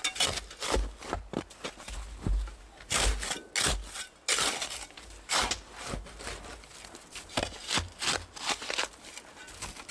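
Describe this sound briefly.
Boots crunching and stamping through deep snow in an irregular run of crunches and dull thuds.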